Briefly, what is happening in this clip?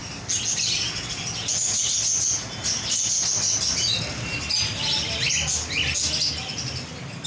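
A flock of caged budgerigars and lovebirds chirping and chattering all at once: a dense, high-pitched twittering that swells and dips without pause.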